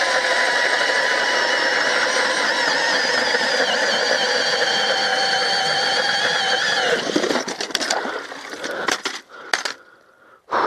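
Cordless drill-powered ice auger (a Milwaukee Fuel drill turning the auger bit) boring through lake ice, with a steady, loud motor whine. The whine stops about six and a half seconds in, followed by a few scattered knocks and scrapes.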